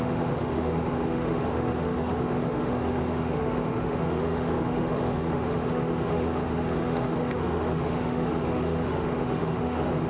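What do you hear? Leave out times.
Steady engine and airflow noise inside the cabin of a Boeing 737-400 climbing after takeoff, its CFM56-3 turbofans running at climb power, with a steady low hum.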